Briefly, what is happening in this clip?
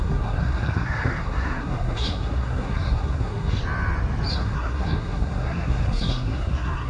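Crows cawing repeatedly over a steady low rumble.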